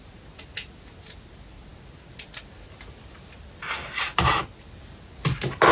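Hands handling a calculator and pen on a desk: a soft sliding rub, then a quick run of knocks near the end, one much louder than the rest, as they are put down on the desktop.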